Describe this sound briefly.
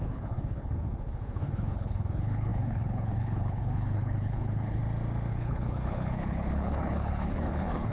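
Single-cylinder engine of a Bajaj Avenger Cruise 220 motorcycle running under way through hill corners, its note shifting in pitch a few times with the throttle, over steady wind and road noise.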